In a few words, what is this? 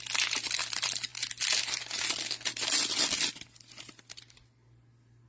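plastic wrapper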